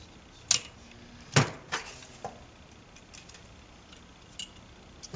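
A few sharp little metal clicks and clinks from needle-nose pliers and a pick working a wrist-pin circlip into the piston of a Tomos moped's 70cc kit, the loudest about one and a half seconds in.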